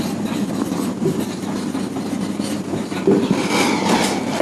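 Marker pen writing on a whiteboard: faint scratchy strokes, a little louder and squeakier near the end.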